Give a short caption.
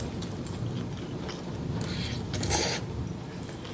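Open-mouthed chewing of smoked turkey and cabbage.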